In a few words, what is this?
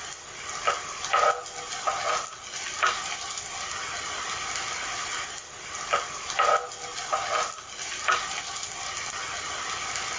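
frying food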